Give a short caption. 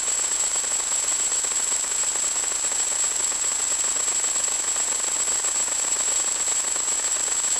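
Steady static hiss with a thin high whine over it, unchanged throughout and not following the plane's motor or speed. This is the noise of the empty audio channel of an analog 1.2 GHz FPV video link.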